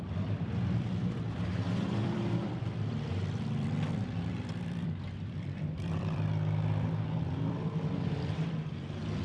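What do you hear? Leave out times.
Many demolition derby cars' engines running hard and revving together as the cars drive at and ram one another.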